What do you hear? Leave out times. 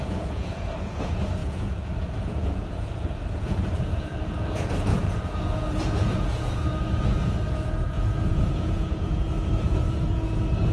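Sanki Railway Series 270 narrow-gauge electric train running: a steady rumble of wheels on rail.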